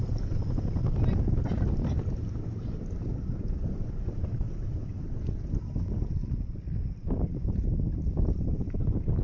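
Wind buffeting the microphone aboard a moving towing watercraft, a dense low rush of wind and boat-over-water noise with no clear engine note.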